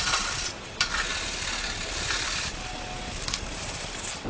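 Body filler being hand-sanded with a sanding block on car bodywork: a high, hissing rasp in repeated back-and-forth strokes, with a short pause about a second in.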